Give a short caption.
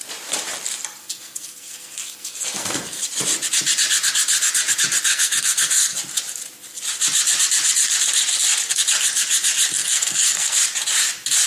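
Hand-sanding a carved limewood face with abrasive paper: quick, short scratchy strokes on the wood.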